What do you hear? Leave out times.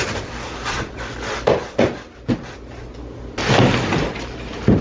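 A large cardboard box being handled and unpacked.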